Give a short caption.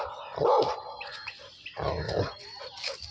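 Labrador retriever barking.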